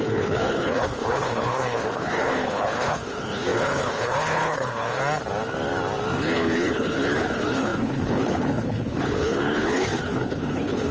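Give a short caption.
Dirt bike engines revving up and down repeatedly under load as the bikes climb a steep, rough hill trail.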